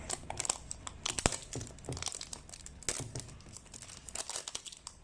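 Clear plastic shrink wrap on a toy capsule crinkling and tearing as hands pick at it and peel it off, in irregular crackles and clicks.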